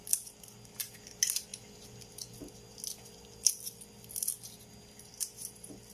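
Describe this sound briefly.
Eggshell crackling as a hard-boiled egg is peeled by hand.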